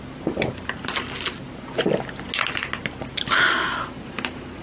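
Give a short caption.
Irregular crinkles, taps and clicks of a red ginseng drink's packaging being handled while it is drunk.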